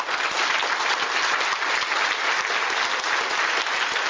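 Audience applauding steadily, many people clapping at once in a large hall.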